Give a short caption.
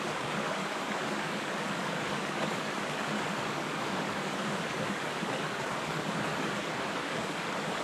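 Small rocky brook running over stones in a steady rush of flowing water.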